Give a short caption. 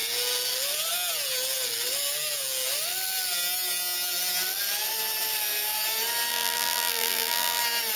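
Pneumatic cut-off tool, a small air-driven abrasive disc, cutting through car-body sheet steel.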